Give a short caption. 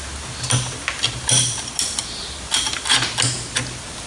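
Scattered light clicks and knocks of metal parts on an SKS rifle being handled and fitted during reassembly, irregular.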